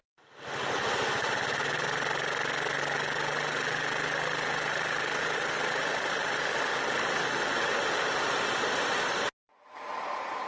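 Loud, steady rush of water pouring through a concrete culvert. It starts suddenly about half a second in and cuts off near the end, with a quieter even hiss of moving water either side.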